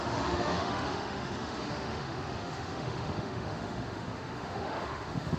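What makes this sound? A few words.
jet airliner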